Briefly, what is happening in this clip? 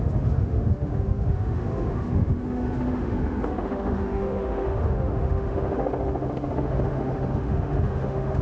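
Avro Vulcan XH558's four Olympus turbojets running as the bomber comes in on approach to land with its gear down: a steady, loud drone with a low rumble and several held tones.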